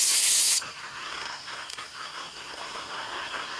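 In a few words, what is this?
compressed air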